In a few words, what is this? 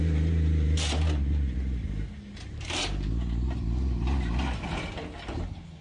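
truck engine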